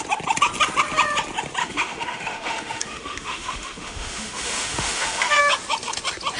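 Chickens clucking, a fast run of short repeated calls, with one longer, louder call about five seconds in.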